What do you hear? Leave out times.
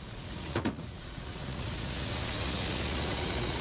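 Ka-52 attack helicopter's engines and rotor running steadily, heard from inside the cockpit.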